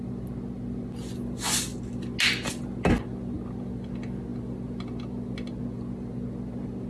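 A metal fork handled against glass dishes: a brief scrape, then two sharp clinks about a second apart, over a low steady hum.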